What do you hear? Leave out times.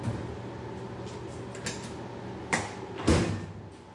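Wine poured from a glass bottle into a stemmed wine glass, with sharp clicks and knocks of glass set down on a stone countertop.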